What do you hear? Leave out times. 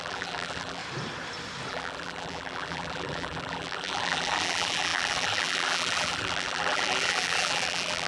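Boat under way on calm water: a steady wash of water and motor noise.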